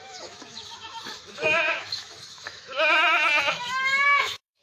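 Makhi Cheeni goats bleating: two quavering bleats about one and two and a half seconds in, the second longer, then a shorter call rising in pitch. The sound cuts out for a moment near the end.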